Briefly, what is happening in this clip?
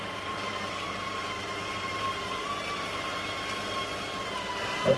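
Colchester Mastiff metal lathe turning a radius on a steel hammer face, with a steady high whine.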